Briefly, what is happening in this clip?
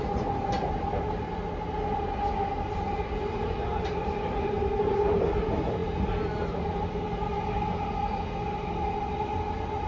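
Interior running sound of a JR East 209 series 1000-number electric train with Mitsubishi GTO-VVVF inverter control, cruising between stations. Continuous wheel-on-rail rumble with two steady whining tones.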